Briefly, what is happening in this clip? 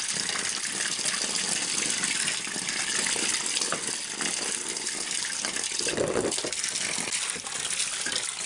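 Water from a garden hose pouring and splashing steadily into a partly filled plastic children's paddling pool.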